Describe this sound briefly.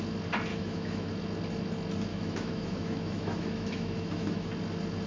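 Siemens front-loading washing machine running, its drum turning the laundry: a steady motor hum with scattered light clicks and knocks as the tumbling wash hits the drum.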